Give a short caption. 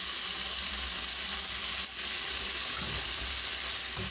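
Freshly boiled pasta sizzling in a hot frying pan of artichokes, a steady high hiss that starts as the pasta goes in. It is being stirred, with occasional knocks of the utensil against the pan.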